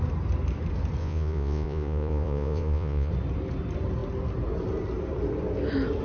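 Steady low rumble of background noise, with a faint hum joining it a couple of seconds in.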